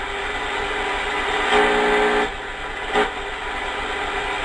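Kenwood R-1000 communications receiver's speaker giving hiss and static with a low hum while tuned between medium-wave stations, with a brief snatch of a pitched signal about two seconds in and a sharp crackle just past three seconds.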